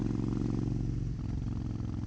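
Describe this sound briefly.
Suzuki Intruder 1400 V-twin motorcycle running through Vance & Hines Classic II aftermarket pipes.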